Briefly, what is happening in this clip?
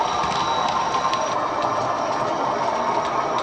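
Simulated Class 40 diesel engine sound from a Coastal DCC sound decoder, played through a small tablet speaker fitted in a Bachmann OO-gauge model locomotive as it runs.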